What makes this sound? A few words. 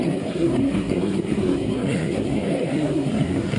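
motorcycle engine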